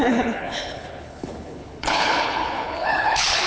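Wooden pala paddle striking a hard pelota ball: a sharp crack about two seconds in that echoes around the walled fronton court, then a second crack about a second later as the ball hits the wall.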